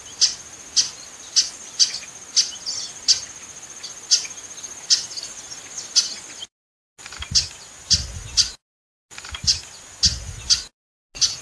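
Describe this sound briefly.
Female chestnut-capped blackbird calling over and over.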